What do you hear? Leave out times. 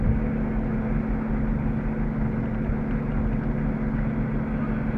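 Engine of a truck-mounted mobile crane running steadily at constant speed, a continuous low drone with an even hum.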